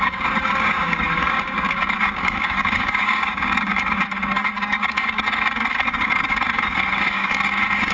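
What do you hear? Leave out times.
Formula Speed 2.0 open-wheel race car's engine running at speed on track, heard from onboard over a rush of wind and road noise.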